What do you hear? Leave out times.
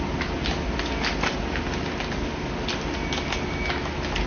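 Clear plastic bag crinkling in scattered short crackles as it is handled, over a steady faint hum.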